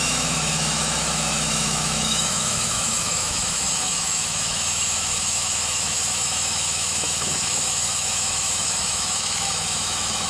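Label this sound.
sawmill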